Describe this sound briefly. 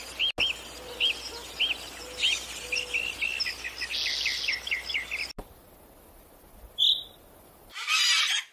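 Several recordings of small songbirds spliced one after another, with abrupt cuts between them. Chirps and twitters.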